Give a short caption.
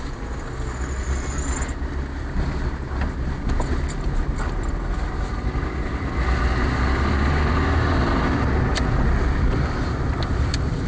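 Car engine and road noise heard from inside the cabin as the car drives slowly, a steady low rumble with occasional small clicks and rattles.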